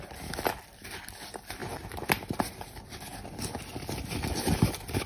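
Fabric zippered pouch being handled and tipped, its cloth rustling, with scattered small clicks and knocks from the items inside; the handling noise dies away near the end.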